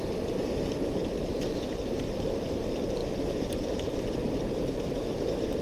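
A steady, low rushing noise without any pitch, with a few faint light ticks scattered through it.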